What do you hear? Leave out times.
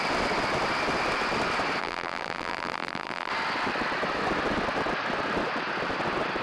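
Biplane's engine and propeller running at high power, under a heavy rush of wind over the microphone.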